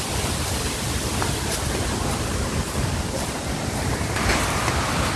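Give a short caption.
Breeze blowing across a phone's microphone: a steady low rush of wind noise.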